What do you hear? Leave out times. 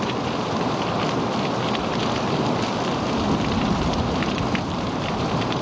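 Steady rain falling in a thunderstorm, with many individual drops ticking on nearby surfaces.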